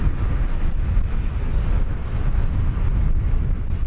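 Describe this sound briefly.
Wind buffeting the microphone in an uneven low rumble, over the noise of a diesel-hauled container freight train rolling slowly past.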